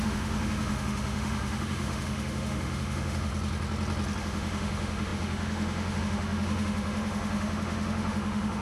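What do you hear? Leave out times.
Zetor 50 Super tractor's diesel engine running steadily as the tractor pulls away.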